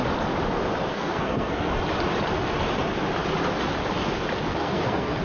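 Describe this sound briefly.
Wind buffeting the microphone over sea water lapping and splashing against the side of a kayak, a steady rushing noise.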